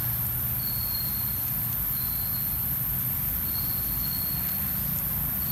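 A cricket-like insect trilling on one high steady note in stretches of about a second, repeating every second or two, over a low steady rumble.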